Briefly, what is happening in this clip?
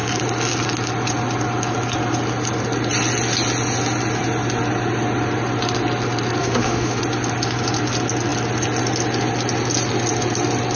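Hot oil sizzling steadily around an ahi tuna steak searing in a pan, with fine crackles and pops.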